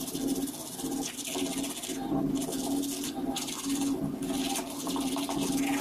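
Manual toothbrush scrubbing teeth: a faint, fast scratchy hiss of bristles, broken by short pauses about two, three and four seconds in.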